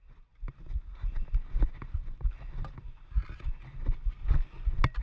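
Dek hockey play heard from a player-worn camera: irregular knocks and scuffs of sticks and shoes on the plastic tile court, with bumping and wind on the microphone, and a single sharp clack about five seconds in.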